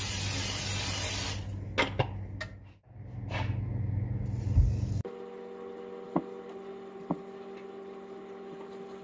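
Aerosol cooking oil spray hissing into a nonstick frying pan in one loud burst of about two seconds, followed by a few light clicks and knocks. After that comes a faint steady hum.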